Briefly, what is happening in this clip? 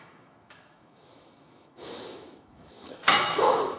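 Heavy, forceful breathing.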